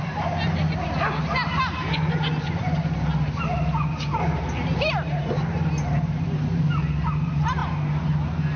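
A steady low engine-like hum under background voices and short high calls.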